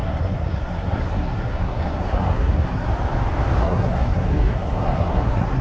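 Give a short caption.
Car driving along: a steady low rumble of engine and road noise with tyre hiss.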